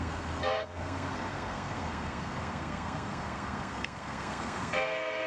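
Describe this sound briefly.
Train horn blowing over the steady noise of a moving train.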